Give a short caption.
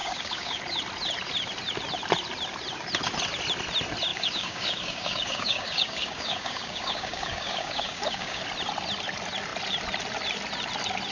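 Muddy water pouring and trickling in small splashes as the trap and a plastic basket are emptied and rinsed in a puddle.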